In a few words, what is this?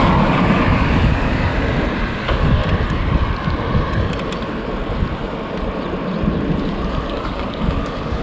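wind noise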